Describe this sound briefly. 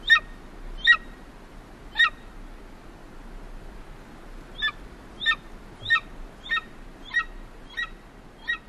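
Golden eagle calling.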